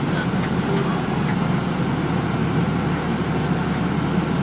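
Fire engine's diesel engine running steadily, a low even rumble heard from inside the cab.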